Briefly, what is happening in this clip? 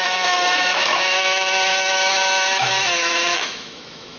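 OTC welding robot's pulse-welding arc running on a steel beam: a steady buzzing hum with a pitched drone, the "buzzing bee sound" of pulse welding.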